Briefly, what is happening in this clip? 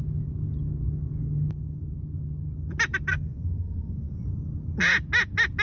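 Blue-winged teal quacks.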